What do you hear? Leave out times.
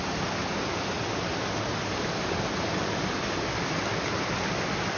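Storm runoff rushing down a normally dry woodland ravine, pouring over small rock ledges and cascades in a steady splashing rush of water.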